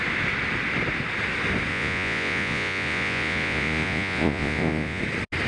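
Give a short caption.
Ocean surf breaking and washing over a cobble beach and rocks, a continuous rushing with wind buffeting the microphone.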